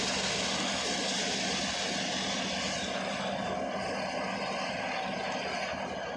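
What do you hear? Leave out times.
Suction hose of a KOKS Megavac 8000 vacuum truck drawing in air and dry nickel ore pellets: a steady rushing noise over a low hum.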